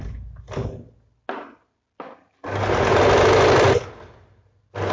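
Electric domestic sewing machine stitching a blouse's side seam in two short runs of about a second each, the first easing up to speed, with a pause between them. Before the runs come a few faint handling sounds as the fabric is positioned under the presser foot.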